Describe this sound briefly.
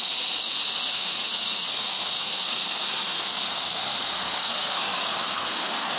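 Insects buzzing.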